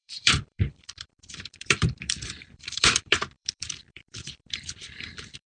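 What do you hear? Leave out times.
Small screws being driven by hand into a plastic model's skeleton frame: scattered clicks, scrapes and rustles of the screwdriver and plastic parts.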